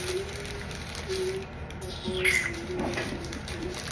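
A dove cooing: short, low, steady coos repeated about once a second. A brief rustle of plastic packaging being handled comes about halfway through.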